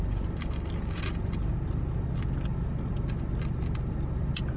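Steady low hum of a car's engine inside the cabin, with small clicks and rustles of fingers picking at fried food in a foam takeout container, and one sharp click near the end.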